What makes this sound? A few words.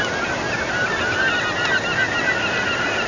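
gulls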